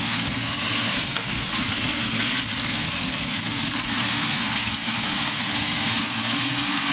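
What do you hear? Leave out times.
An old car's carburetted engine with tube exhaust headers, running steadily, heard through a poor camera microphone.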